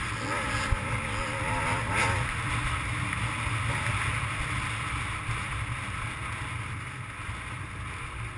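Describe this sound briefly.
Dirt bike engine running on a trail ride, revving under way and loudest in the first part.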